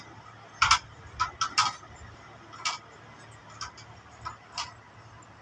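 Irregular light clicks and rustles of hands handling a loose car engine wiring harness, wires and plastic connectors knocking together, about ten times at uneven intervals.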